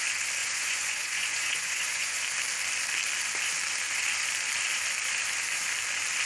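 Boneless chicken pieces, onion and green capsicum sizzling steadily in oil in a frying pan.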